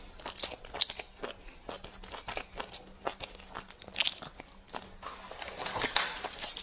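Close-miked eating of dumplings: chewing and biting heard as a quick string of short mouth clicks, with a louder rustling noise near the end.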